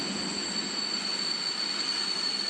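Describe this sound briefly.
Freight train of covered steel-coil wagons rolling past, a continuous rumble of wheels on rail.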